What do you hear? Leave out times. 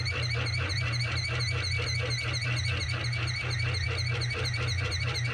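Milling machine spindle turning a 15/16-inch drill bit at about 210 rpm, cutting a hole in metal.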